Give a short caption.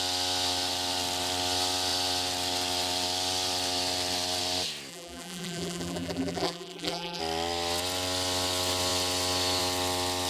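Tabata 32 cc two-stroke backpack brush cutter, with an eight-line nylon trimmer head, cutting tall grass.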